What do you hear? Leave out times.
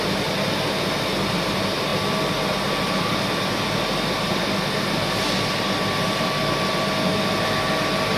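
Powered-up Matsuura H.Plus-405 horizontal machining center humming steadily, a constant whirring drone with two faint steady whining tones, while its G-Tech 840DI CNC control boots.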